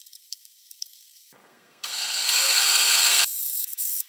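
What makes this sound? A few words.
cordless drill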